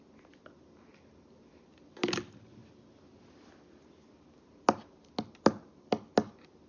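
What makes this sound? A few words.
tabletop tapping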